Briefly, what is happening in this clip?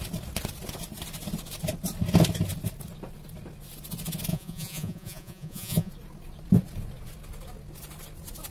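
Irregular knocks, taps and clicks of hands handling watermelon in a stainless steel bowl, as the fruit is washed and its cut flesh is worked into chunks, with a few sharper knocks along the way. A faint steady low hum lies under it.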